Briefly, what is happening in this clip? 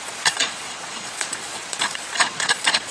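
Campfire crackling with scattered sharp pops, mixed with light metallic clinks of a steel flask and cup being handled.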